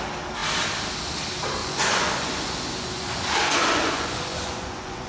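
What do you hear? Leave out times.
Workshop noise.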